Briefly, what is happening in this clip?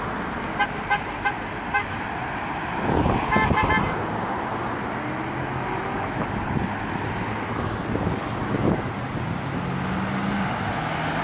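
A procession of Corvette V8s driving past one after another.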